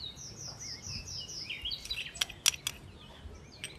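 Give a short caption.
Birds calling in repeated runs of rapid high chirping notes, over sharp clicks and taps of a metal spoon against a ceramic bowl as chopped chilli, garlic and shallot are mixed.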